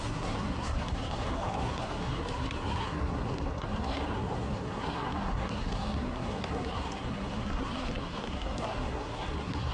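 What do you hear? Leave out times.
Wind rumbling on the microphone over the rolling noise of mountain bike tyres on a dirt trail, with frequent small clicks and rattles from the Yeti SB5 full-suspension bike.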